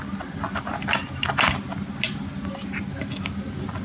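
Slices of fresh-baked pizza pulled apart by hand, the crust giving a few short sharp crackles and clicks, the loudest about one and a half seconds in, over a low steady hum.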